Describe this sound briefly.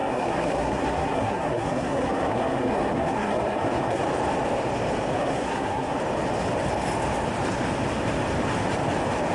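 Freight train of tank wagons, hauled by an SNCF BB 26000 "Sybic" electric locomotive, rolling past close by: a loud, steady rumble of steel wheels on the rails.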